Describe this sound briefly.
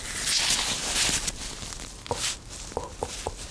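Rubber gloves rubbed together close to the microphone.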